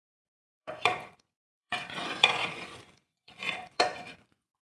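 Metal ladle stirring potato curry in a pressure cooker, scraping and clinking against the pot in four short bursts.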